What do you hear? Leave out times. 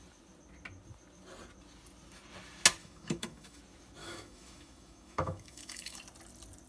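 Silicone spatula scraping thick sauce from the sides of a glass blender jar, with several sharp knocks of spatula and glass.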